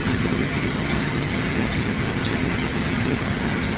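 Steady rush of moving water with an even low hum from a large reef aquarium's circulation pumps and filtration.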